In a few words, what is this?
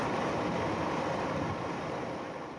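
traffic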